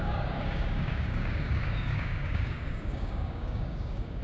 Liuhe Rd., Puli Township, Nantou County - Next to the basketball court
bus station, In the station hall